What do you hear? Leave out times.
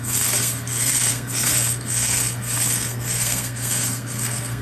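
Small paint roller rolled back and forth through a thick coat of wet glaze on a wooden tabletop.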